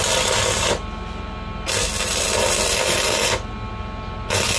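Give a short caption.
Stick (MMA) welding arc from a 2.5 mm Chem-Weld 7000 rutile electrode, struck again and again for tack welds.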